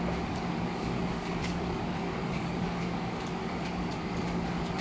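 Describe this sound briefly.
Steady room hum and hiss with a low drone, and a few faint small clicks from handling a microphone plug and cable.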